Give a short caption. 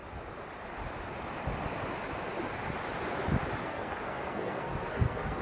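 Small waves washing onto a sandy beach: a steady rushing hiss that slowly grows louder.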